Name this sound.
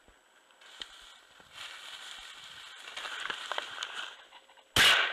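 shotgun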